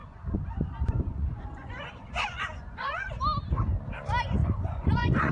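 A dog barking in quick, high yips: a run of short calls begins about one and a half seconds in and gets louder near the end.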